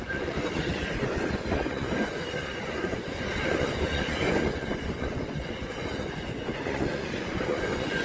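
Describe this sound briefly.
Aurizon freight train's container wagons rolling past close by, a steady rumble of steel wheels on the rails.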